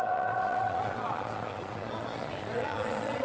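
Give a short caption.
Voices shouting in a gymnasium during a wrestling bout: a run of long, drawn-out yelled calls.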